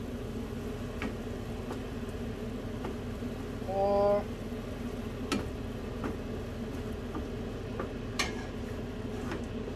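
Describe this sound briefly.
Wooden spoon stirring a flour paste for gravy in a nonstick frying pan over low heat, with scattered light scrapes and taps against the pan over a steady low hum.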